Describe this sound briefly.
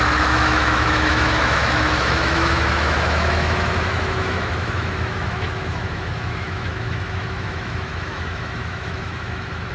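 Scania V8 tractor unit driving slowly past at close range.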